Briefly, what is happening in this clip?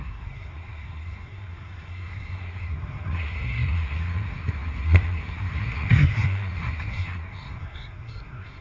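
Airflow buffeting the microphone during paraglider flight: a steady rumbling wind rush.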